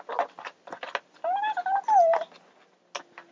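A pet animal calling: several short pitched cries, then one longer call that rises and falls about one and a half seconds in. A couple of light clicks near the end.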